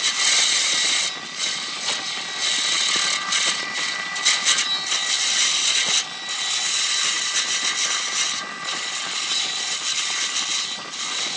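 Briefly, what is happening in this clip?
Wood lathe running while a hand-held turning tool cuts into a spinning blank of wood and blue resin.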